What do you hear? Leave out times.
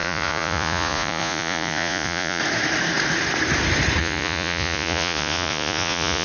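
Running water: a stream rushing steadily over rocks, a continuous even wash of sound.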